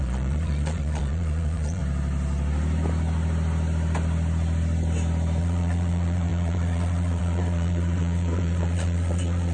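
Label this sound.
boat engine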